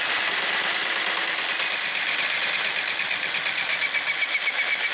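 Electric hand drill running a homemade crankcase cutter that is cutting aluminum from a 1E40QMB-type two-stroke scooter crankcase. About two seconds in, a fast rhythmic chatter with a high whine sets in as the cutter bites.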